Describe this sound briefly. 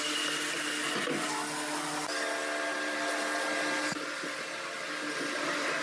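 An electric hollow-chisel mortiser runs with a steady motor hum while its chisel and auger chew into a pine beam.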